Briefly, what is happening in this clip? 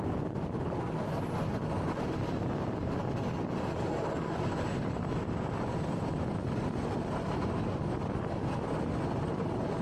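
Steady, loud roar of wind and rushing sea around a large ship under way.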